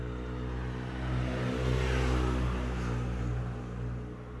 An den Steinfeldern, Wien, Österreich - An den Steinfeldern
redorded with Tascam DR-07 in the bike basket (metal-grid) of bike on the sidewalk, between car and wall from MAN-Corp.; lot of traffic in this industrial area.